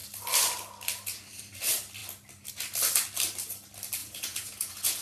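Foil wrapper of a Pokémon trading card booster pack being torn open and crinkled by hand, in irregular crackling rips and rustles.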